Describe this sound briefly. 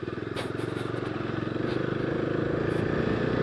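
Bajaj Dominar 250's single-cylinder engine being ridden along a rough dirt track.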